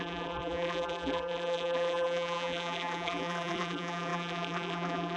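Two drag cars, one of them a 1982 Ford Mustang GT, launching off the starting line and accelerating hard down the strip. The engine note climbs, dips at a gear shift about a second in, then carries on at a steady pitch.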